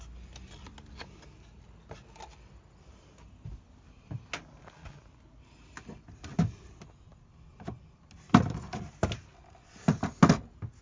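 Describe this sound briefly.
Irregular knocks, clicks and rattles of things being handled and bumped, with no steady machine sound.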